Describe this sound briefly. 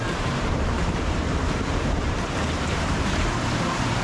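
Loud, steady rush of water.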